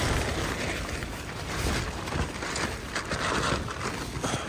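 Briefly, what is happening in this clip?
Strong wind gusts buffeting a tent, the fabric flapping and crackling.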